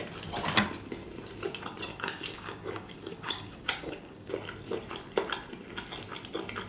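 Close-miked mouth sounds of a person chewing barbecue rib meat: irregular soft wet smacks and clicks, with one louder smack just before half a second in.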